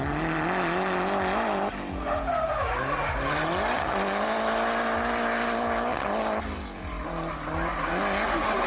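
Nissan 200SX drift car's engine held at high revs, its pitch rising and falling as the driver works the throttle through the drift, dropping briefly about two seconds in and again near seven seconds. The rear tyres squeal and skid under the engine.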